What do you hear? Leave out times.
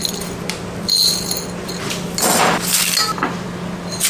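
A pot of meat and meatballs in dark braising sauce bubbling at a simmer.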